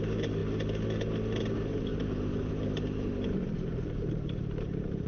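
Go-kart engine running steadily while the kart drives; its pitch drops a little about three and a half seconds in as it eases off.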